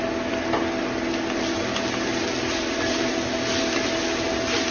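Wooden spatula stirring grated raw plantain in a kadai, with soft scraping and faint frying sizzle, over a steady mechanical hum.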